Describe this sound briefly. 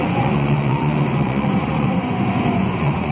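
Cabin noise of a Scania K280UB city bus under way, heard from the rear seats: its 9-litre five-cylinder DC09 diesel running steadily with road and body noise, and a faint whine that rises now and then.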